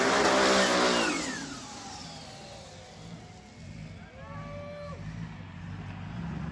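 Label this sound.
car engine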